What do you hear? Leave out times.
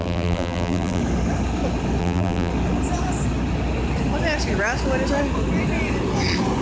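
Idling engines of parked emergency vehicles, among them a fire truck beside the camera.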